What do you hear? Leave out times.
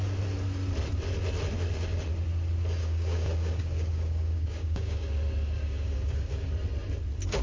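Caterham CSR 260's four-cylinder engine running at low revs and dropping to idle as the car rolls slowly to a stop.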